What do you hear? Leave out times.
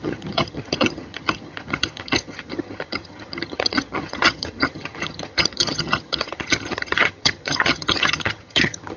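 Close-miked eating of chocolate-coated desserts: crunchy bites and chewing, a steady run of sharp crackly crunches.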